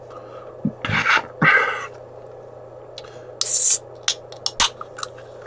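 Aluminium LaCroix sparkling-water can opened by its pull tab: a short sharp hiss of escaping carbonation about three and a half seconds in, followed by a few clicks from the tab.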